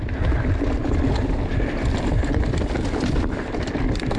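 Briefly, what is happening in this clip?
Mountain bike rolling fast down a dirt forest trail: a steady low rumble of tyres and rushing air on the bike-mounted microphone, with frequent clicks and rattles from the bike over bumps and roots.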